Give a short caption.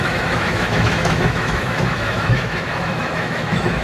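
Kiddie ride train cars running along their track: a steady rumble with a few short knocks.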